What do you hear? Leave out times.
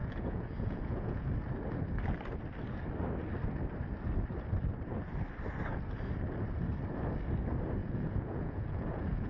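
Wind buffeting the microphone of a mountain bike rider, with the knobby tyres rolling over a dirt and gravel track and small rattles and clicks from the bike.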